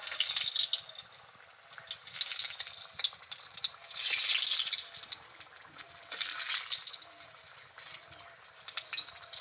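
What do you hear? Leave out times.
Gur pitha (jaggery-sweetened dough cakes) deep-frying in hot oil in an iron kadai.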